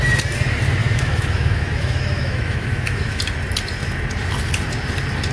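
Battered enoki mushrooms deep-frying in hot oil: scattered sharp crackles and pops over a steady low hum.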